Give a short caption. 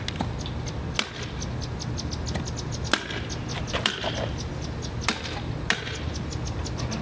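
Sharp snaps of the metal clips on a wooden contact printing frame being unlatched to open its back.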